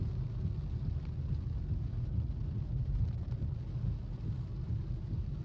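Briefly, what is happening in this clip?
Heavy rain falling on a moving car, heard from inside the cabin as a steady, even rush over a dense low rumble of the car and its tyres on the wet road.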